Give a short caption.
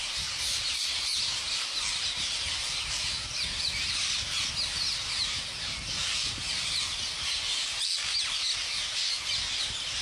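A huge flock of rose-ringed parakeets screeching, a dense, unbroken chorus of shrill calls, over a low rumble.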